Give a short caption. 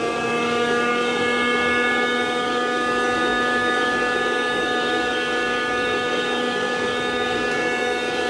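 Mixer grinder motor running with a steady whine.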